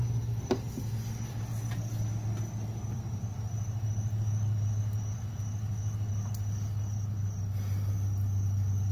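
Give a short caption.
Engines of a parked ambulance and fire truck idling with a steady low rumble. Crickets chirp in a high, rapid, even pulse over it.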